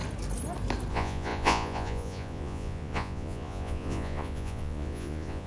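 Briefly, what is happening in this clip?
People talking, with a few sharp clicks and clinks scattered through.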